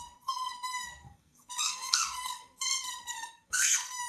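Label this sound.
squeaky toy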